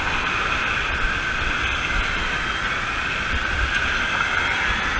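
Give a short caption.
Steady wind and road noise on a bicycle-mounted camera while riding along a road, with gusty low rumble.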